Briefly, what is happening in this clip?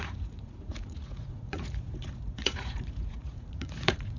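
Dressed mixed salad being tossed in a bowl with pink plastic salad servers.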